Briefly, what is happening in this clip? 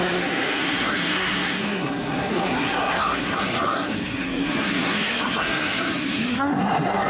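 Race car engine heard from inside the roll-caged cockpit, revving up and falling back over and over as the car is driven hard on snow.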